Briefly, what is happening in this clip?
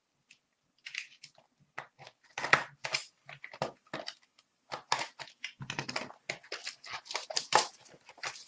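Foil trading-card pack wrappers being torn open and crumpled by hand.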